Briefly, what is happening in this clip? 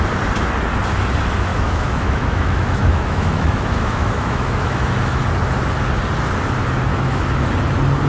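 Steady road-vehicle noise: a low engine hum with traffic, holding level with slow shifts in pitch.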